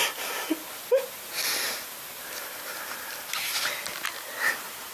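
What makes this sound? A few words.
dog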